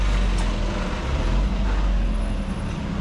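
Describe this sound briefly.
Street traffic: a steady rumble of engines and road noise, with a few short clicks.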